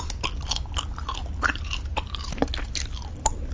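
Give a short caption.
Spearmint gum chewed close to the microphones.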